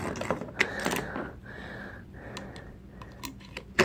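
Light plastic clicks and rattling from a Beyblade string launcher being handled, its pull cord tugged and fiddled with, with a cluster of sharper clicks near the end.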